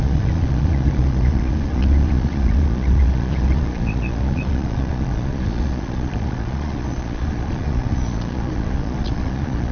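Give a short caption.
Lakeside outdoor ambience.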